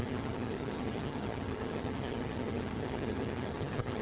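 Washing machine running with a steady low drone and hum, with one light knock near the end.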